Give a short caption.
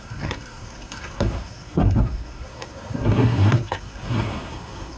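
Knocks and thumps of handling a wooden chicken tractor and coop.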